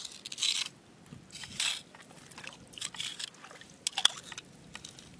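Shallow tide-pool water splashing and sloshing as a hand and a pair of long metal tongs rummage through it, in short bursts about once a second, with some scraping.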